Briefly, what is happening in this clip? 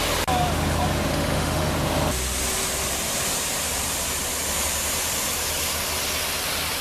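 Fire-brigade water monitor throwing a strong jet of water: a loud, steady rushing hiss.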